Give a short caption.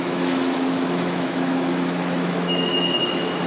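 São Paulo Metro train at the platform, its traction and onboard equipment giving a steady hum with several low tones.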